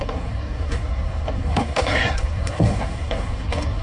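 Handling noises from hands working at the top of a marine diesel's gearbox: small clicks, then two sharp knocks about a second apart with a brief rustle between them, over a steady low hum.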